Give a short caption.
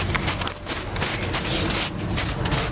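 A toddler's footsteps crunching in snow, a run of irregular steps.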